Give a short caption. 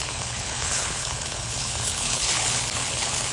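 Chicken inasal sizzling on a grill over charcoal: a steady hiss with scattered pops and crackles.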